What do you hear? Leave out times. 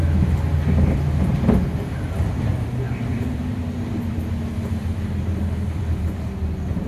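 Nissan Diesel UA460 city bus under way, heard from inside the cabin.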